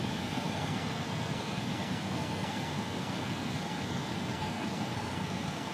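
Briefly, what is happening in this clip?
Cockpit noise of a single-engine propeller light aircraft on final approach.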